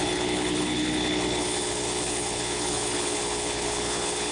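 Air compressor running steadily, filling a small cart tyre through a chuck on its valve.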